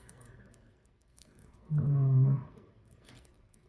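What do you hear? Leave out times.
Small scattered clicks and taps of metal rings knocking against each other as they are handled and slid onto stacked fingers.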